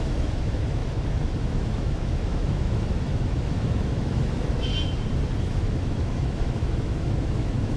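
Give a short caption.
Steady low rumble of a motorcycle ride through city traffic: engines and road noise around the rider.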